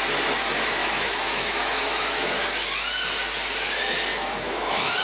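Two electric RC drift cars running in tandem: electric motors whine up and down in pitch as they throttle, over a steady hiss of tyres sliding on the track floor.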